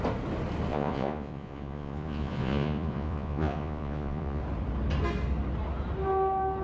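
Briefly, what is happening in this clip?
Loaded diesel cargo truck driving slowly onto a ferry's steel loading ramp, its engine rumbling steadily.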